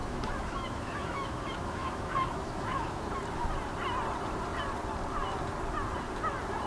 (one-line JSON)
{"title": "from/behind window, Novigrad, Croatia - summer morning", "date": "2013-07-18 06:31:00", "description": "seagulls, shy waves, car traffic from afar ... morning sounds at the sea side", "latitude": "45.32", "longitude": "13.56", "timezone": "Europe/Zagreb"}